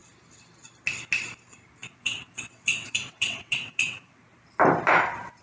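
A metal spoon tapping quickly against a small glass jar over a dough board, about a dozen light clinks. Near the end come two louder, duller sounds of hands folding the dough.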